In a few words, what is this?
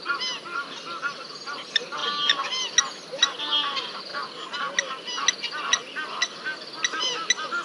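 animal calls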